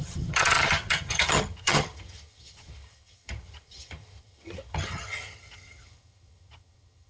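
A door knob turned and a door opened and shut, with a run of rattles and knocks and the loudest bang about two seconds in. A few scattered soft knocks follow, then faint ticks about once a second near the end.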